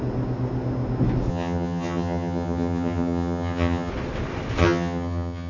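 Otis elevator machinery humming steadily, then the hum stops about four seconds in as the car comes to rest. Several clicks fall before it, and a loud clunk comes about a second later, with door-like sliding sounds around it.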